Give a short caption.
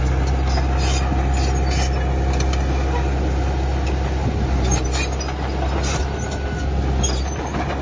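Diesel engine of a Komatsu D31P crawler bulldozer running steadily at working load, with scattered metallic clanks.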